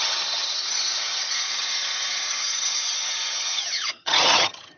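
DeWalt 54V cordless circular saw spinning up and cutting through a timber rafter to make a bird's mouth notch, with a steady loud whine for about four seconds, then winding down. A short burst of noise follows just after.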